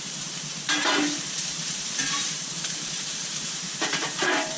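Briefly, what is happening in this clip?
Mushrooms, sweet peppers, onions and parboiled potatoes sizzling in oil on a portable Blackstone griddle. A metal spatula scrapes and taps on the griddle top as the food is turned.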